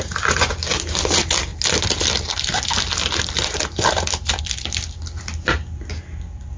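Packaging being pulled off a potted plant by hand: a dense run of crinkling and tearing for about four and a half seconds, then a few scattered crackles.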